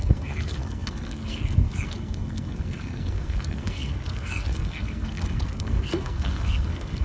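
Small waves lapping and splashing against a boat's hull in many small, irregular plops, over a steady low rumble.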